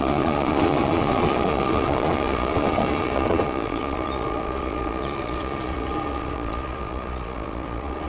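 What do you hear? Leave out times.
London Underground Northern Line 1995 Stock tube trains on open-air track. The first runs away into the distance.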